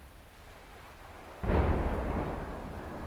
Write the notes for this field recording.
Thunderstorm, Zoom H4n+ Soundman OKM II +Rode NT4, Binaural recordings